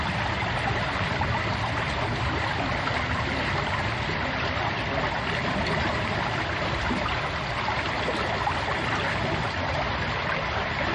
Sound effects > Natural elements and explosions
iPhone 16 stereo recording of creek